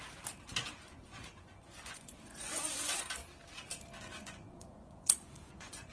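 Trampoline being bounced on: its metal springs jingling and the mat giving irregular knocks and thumps, with one sharp click about five seconds in.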